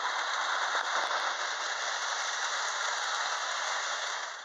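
Lionel 8203 toy steam locomotive running on its track while hauling seven cars, a steady hissing running noise that cuts off suddenly near the end.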